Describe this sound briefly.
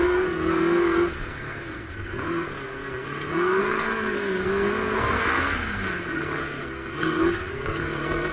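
Suzuki GSX-series motorcycle engine in an off-road dune buggy, revving up and down repeatedly as the buggy is driven hard over rough ground.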